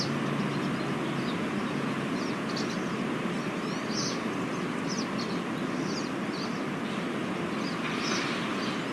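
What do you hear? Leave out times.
Wind rushing steadily through conifer trees.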